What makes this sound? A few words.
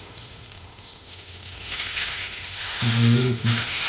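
plastic wrapper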